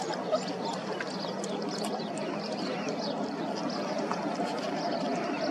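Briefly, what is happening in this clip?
Several puppies lapping and slurping from a bowl: a continuous patter of small wet clicks.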